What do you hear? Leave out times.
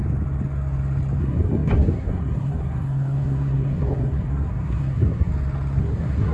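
Cat 304C CR mini excavator's diesel engine running steadily while the boom, arm and bucket are worked hydraulically, its note shifting several times as the hydraulics load and unload it. Scattered sharp knocks come from the working machine.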